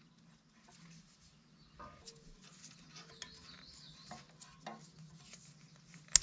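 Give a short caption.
Small clicks and rubbing of hands working a wire connector onto an alternator's terminals.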